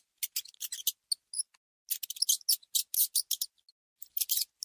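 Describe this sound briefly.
Mouse squeaking: short high-pitched squeaks, some single and some in quick flurries, with silent gaps between.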